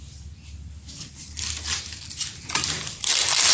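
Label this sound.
plastic packaging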